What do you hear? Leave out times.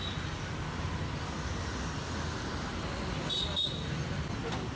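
Steady road-traffic rumble with indistinct background voices.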